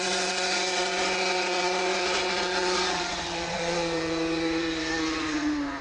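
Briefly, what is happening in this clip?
A 125 cc racing kart's two-stroke engine running hard at high revs as the kart climbs past.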